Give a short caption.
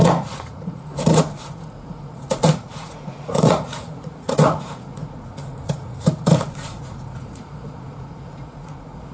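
Kitchen knife slicing an onion on a cutting board.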